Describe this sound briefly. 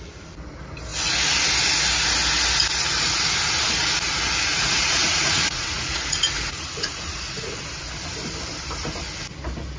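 Sliced pork and onion stir-frying in a hot nonstick wok: a steady sizzle, with a wooden spatula scraping and tapping against the pan.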